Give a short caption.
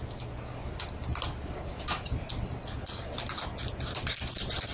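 Trading cards from a freshly opened booster pack being handled and flicked through one by one: irregular flurries of quick, light clicks and snaps of card stock.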